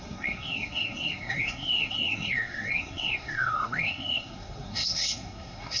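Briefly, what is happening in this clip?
A songbird singing: a few short whistled notes.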